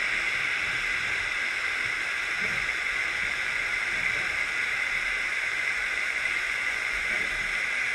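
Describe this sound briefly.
Steady underwater hiss and rush picked up by a GoPro in its housing on a scallop dredge as it is towed along the seabed, with a few faint low knocks.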